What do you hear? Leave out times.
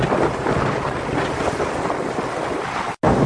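Inflatable boat's motor running steadily with water and wind noise.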